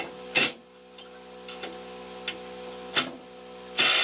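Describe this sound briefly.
Cordless impact driver sinking screws into 2x4 framing lumber in a series of short bursts, some broken into quick stutters, over a faint steady hum.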